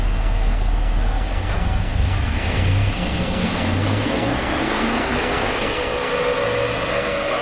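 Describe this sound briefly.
Stock 2010 Ram 1500's naturally aspirated 5.7-litre HEMI V8 with stock exhaust making a full-throttle pull on a chassis dyno, the engine heat-soaked from two earlier passes.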